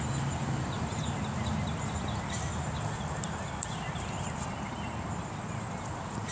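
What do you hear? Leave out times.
Outdoor ambience.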